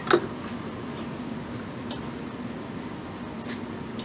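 Sunkko 709AD spot welder firing a weld pulse through a copper and nickel strip sandwich: a sharp snap about a third of a second in, right after another at the very start. Then faint crinkling of thin copper foil being handled, over a steady low hum.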